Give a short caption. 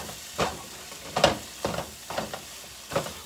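Eggs frying in a pan, sizzling steadily.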